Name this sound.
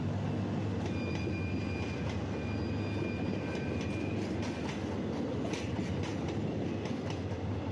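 train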